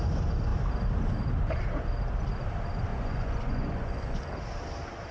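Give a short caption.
Night ambience.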